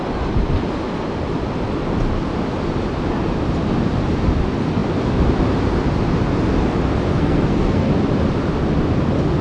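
Steady rushing noise of ocean surf washing onto the beach, mixed with wind buffeting the microphone in low, uneven gusts.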